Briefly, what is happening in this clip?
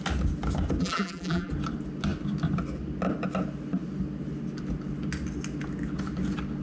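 Flathead screwdriver prying at a plastic part held by metal gripper clips, making irregular clicks and scrapes.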